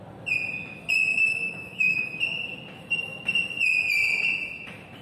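Chalk squeaking on a chalkboard while a word is written: a string of high-pitched squeals, one with each stroke. Each lasts a fraction of a second, and the longest comes near the end.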